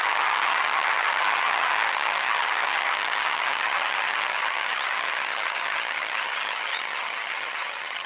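Crowd applause: steady clapping that slowly fades out toward the end.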